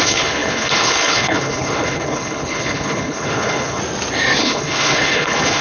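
Steady high-pitched drone of insects in the surrounding woods, with one sharp knock about a second in.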